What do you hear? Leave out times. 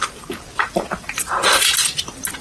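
A person biting and chewing a deep-fried crispy cone filled with cheese ice cream. There are about six loud crunching bites, with crackly chewing between them.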